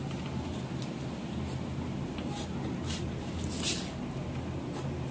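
Graphite pencil scratching on paper while tracing around a cardboard template: a faint run of short strokes, one louder stroke about three and a half seconds in.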